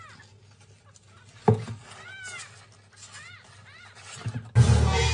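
Newborn kitten mewing: four or five short, high calls that rise and fall in pitch, with a sharp click a little under one and a half seconds in. Near the end a loud burst of noise cuts in.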